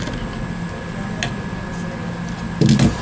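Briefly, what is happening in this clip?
Small scattered clicks and taps of a hand tool and loose parts being handled on a smartphone's metal midframe.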